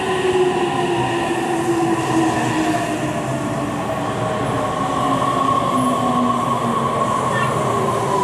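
Meitetsu 3100 series and 3150 series electric trains, coupled together, pulling into a station and slowing past the platform: steady wheel and rail noise with a whine that falls slowly in pitch as the train brakes.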